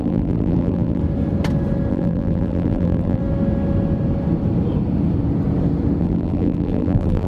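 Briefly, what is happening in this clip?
Cabin noise of an Airbus A319 landing and rolling out on the runway: a steady, loud rumble of engines and wheels.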